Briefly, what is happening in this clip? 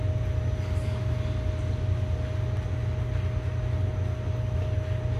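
A vehicle running steadily.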